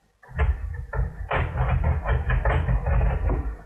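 Plastic palmrest of a ThinkPad T440s laptop being pried apart by hand at its edge: a fast, irregular run of clicks and scratchy creaks as the snap clips are worked loose, starting about half a second in.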